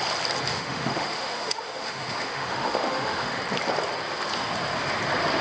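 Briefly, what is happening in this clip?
Wind buffeting the microphone over choppy open water, with small waves lapping against the kayak's hull.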